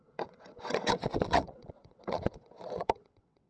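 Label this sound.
handling noise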